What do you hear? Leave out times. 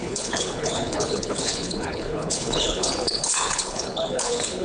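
Fencers' footwork on the piste: repeated short thuds and taps of shoes as they advance and retreat, with a few sharper clicks. There is a murmur of voices from the hall underneath.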